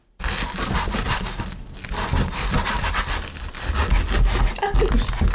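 Serrated bread knife sawing back and forth through a crisp, grill-pressed panini on a wooden cutting board, crunching through the toasted crust, starting suddenly about half a second in.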